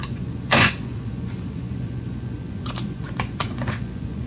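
Key presses on a Commodore 64 keyboard, entering a filename and offsets into a JPEG viewer: one louder key press about half a second in, then a quick run of about six key presses around two and a half to three and a half seconds in.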